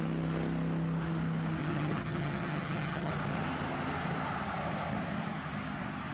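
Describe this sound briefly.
Car engine and road noise heard from inside a moving car, the engine note drifting up and down in pitch as the car speeds up and slows.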